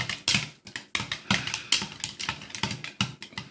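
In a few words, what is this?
whisk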